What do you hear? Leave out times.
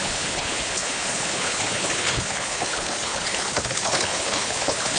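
Heavy wind-driven rain pouring down on pavement in a severe thunderstorm, a dense steady hiss.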